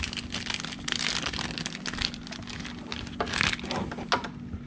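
Irregular small clicks, scrapes and rustles of hands working a plug and gear-lube fill hose on an outboard's lower unit as the plug is threaded in by hand, over a faint steady hum.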